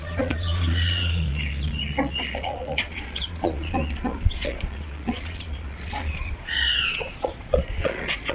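Domestic chickens clucking, with short calls scattered through and a louder run of calls about six and a half seconds in. Short sharp taps come and go throughout, over a low steady rumble.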